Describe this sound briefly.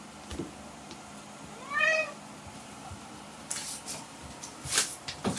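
Tortoiseshell cat gives one short meow that rises and falls in pitch, the call of a cat lonely for company.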